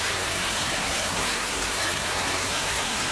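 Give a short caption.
Loud, steady static-like noise spread evenly from low to high pitches, unchanging throughout, with no tones or beats in it.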